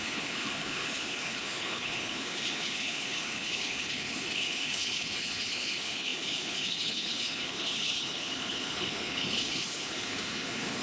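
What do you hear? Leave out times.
Airbus EC135 air-ambulance helicopter running on the ground with its main rotor turning.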